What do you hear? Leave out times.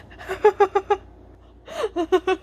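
Two short bouts of high-pitched giggling from one voice, each opening with a rising-falling note and running into a quick string of short 'ha' notes.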